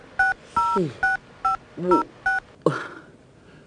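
Mobile phone keypad being dialed: about seven short touch-tone beeps in quick succession, one per key pressed, stopping about two and a half seconds in. A man's short laughs come between the beeps.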